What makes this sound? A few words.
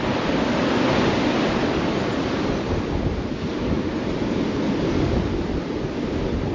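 ocean waves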